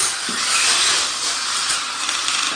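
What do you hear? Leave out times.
Electric motors of a walking two-legged robot whirring, a high drill-like whine that swells and fades again and again.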